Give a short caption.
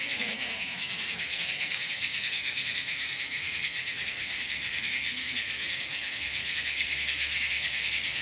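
Live-steam G-gauge model of a Rio Grande K-27 locomotive running with its train, giving a steady hiss of steam.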